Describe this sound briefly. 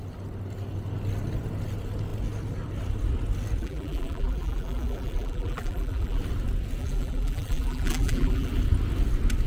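Steady low rumble of wind and road noise on a DJI Pocket 2's microphone, carried on a moving bicycle beside a road, with a few light clicks.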